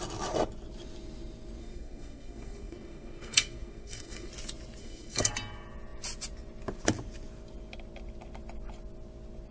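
Small handling noises as a circuit board, a capacitor and copper wire are moved and set down on a wooden bench: light scrapes and rubbing with a few sharp clicks, the clearest about five and seven seconds in, over a faint steady hum.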